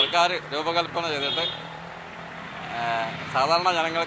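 A man speaking, with a motor vehicle running past on the road, a steady low engine hum under the voice in the first half.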